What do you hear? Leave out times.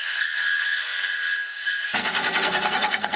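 Wood lathe spinning a live oak bowl while a hand-held turning tool cuts into the hard wood, chips flying.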